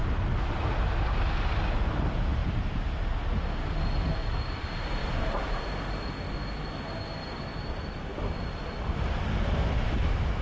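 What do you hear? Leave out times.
Car driving on city streets: a steady low rumble of road and engine noise.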